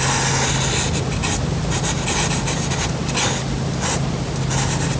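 Black felt-tip marker drawn over paper in faint, irregular short strokes, colouring in a figure's hair.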